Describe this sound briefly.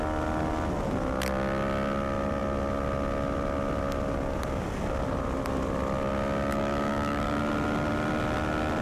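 Kawasaki Z650's 649 cc parallel-twin engine making a full-throttle run from a standstill. After a few throttle blips at idle it launches, and its note climbs steeply in each gear and drops sharply at every upshift. The rises get longer and flatter in the higher gears as it nears top speed.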